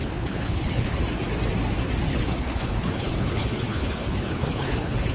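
Steady outdoor city background noise: an even wash of sound with no distinct events, cut off abruptly near the end.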